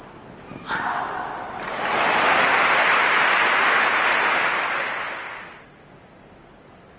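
Tennis crowd applauding and cheering as a point ends. It breaks out about a second in, swells, and dies away near six seconds.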